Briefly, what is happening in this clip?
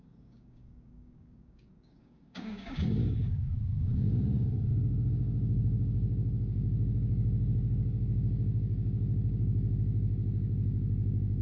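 Turbocharged car engine started through a newly built stainless-steel exhaust with a catalytic converter.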